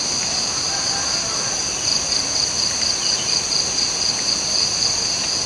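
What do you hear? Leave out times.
Night insects trilling steadily in a faint, continuous high-pitched chorus of two overlapping trills, one with a fast, even pulse.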